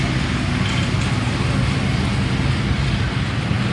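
An engine running steadily with a low rumble, holding an even speed throughout.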